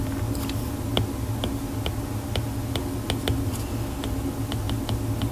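Stylus tip tapping and clicking on an iPad's glass screen during handwriting: faint, irregular light ticks a few times a second.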